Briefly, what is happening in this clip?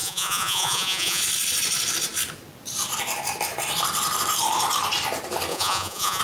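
Manual toothbrush scrubbing teeth in quick back-and-forth strokes.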